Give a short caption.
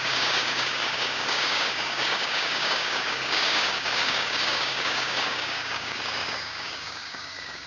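Road vehicle on the move, heard onboard: a steady rush of wind and road noise over a low, even hum.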